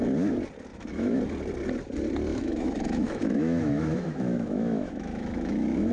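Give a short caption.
Off-road dirt bike engine revving hard up and down as the throttle is worked, its pitch repeatedly rising and falling.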